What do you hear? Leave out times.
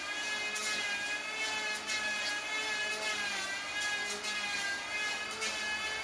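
Electric hand planer running at a steady high-pitched whine as it shaves the top of a solid trembesi (rain tree) wood slab. Its pitch sags briefly and recovers several times as the blades bite in under load.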